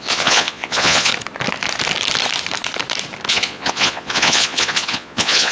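Plastic bag of shredded cheese crinkling as it is handled, a run of irregular crinkles, loudest about two seconds in.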